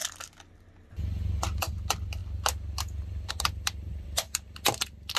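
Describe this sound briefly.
A car tyre rolling slowly over small objects one after another, crushing them close to a ground-level microphone: foil-wrapped items crackling, raw eggs cracking and squashing, and rubbery toys being flattened. The sound is a string of sharp cracks and crunches with short pauses between them.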